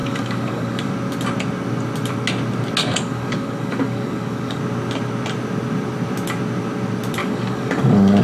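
Scattered, irregular clicks of a computer mouse as menus and a dropdown are clicked through, over a faint steady background hum.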